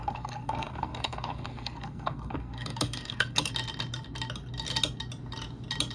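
Liquid poured into a glass, its pitch rising slightly as it fills, then a metal stirrer clinking rapidly and repeatedly against the glass as the drink is stirred.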